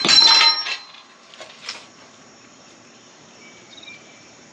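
A sharp metallic clank that rings on briefly, from steel tools and parts being handled while a wheel hub is pressed into its bearing, followed by a couple of faint clicks. Faint insect chirping runs underneath.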